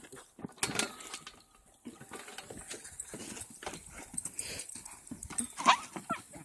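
Small dogs playing tetherball: irregular thumps and scuffles as they jump at and knock a volleyball on a rope and scrabble in bark mulch, with short dog sounds. The loudest burst comes near the end.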